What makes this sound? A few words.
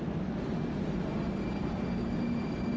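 metro train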